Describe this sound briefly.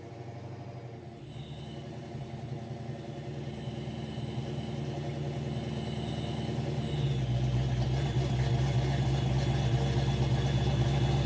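Fox-body Ford Mustang exhaust through Jones Full Boar 3-inch offset mufflers.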